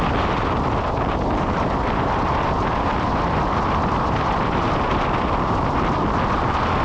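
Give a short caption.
Steady rush of wind and road noise from a car driving at speed, heard through a hood-mounted camera's microphone, even and unbroken throughout.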